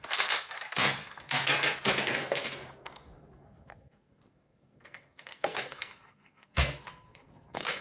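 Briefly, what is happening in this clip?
Plastic toy foam-dart blasters being handled: bursts of clicking and rattling as darts are loaded and the blasters are worked. A few single sharp snaps stand out, the loudest sounds in the stretch.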